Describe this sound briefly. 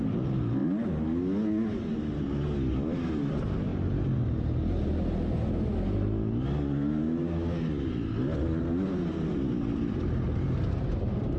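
Husqvarna FC250's 250 cc single-cylinder four-stroke engine, ridden on a dirt motocross track, revving up and down over and over as the rider accelerates, shifts and backs off.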